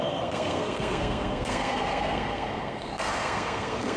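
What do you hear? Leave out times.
Badminton rally.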